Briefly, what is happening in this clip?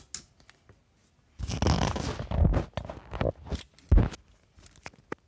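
Handling noise as the recording phone is moved around a manual typewriter.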